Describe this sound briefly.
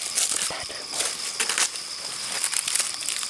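Dry fallen leaves crunching and crackling under irregular footsteps and handling, over a steady high insect drone.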